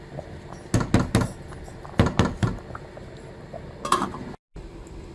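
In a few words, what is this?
pan stirring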